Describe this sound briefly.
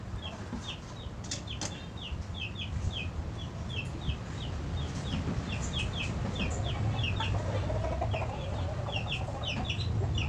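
Chickens clucking now and then, over runs of quick short scratching strokes from a felt-tip marker colouring in on paper.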